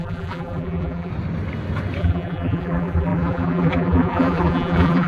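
An engine running nearby, a steady low hum that grows louder about three and a half seconds in, with a few faint clicks over it.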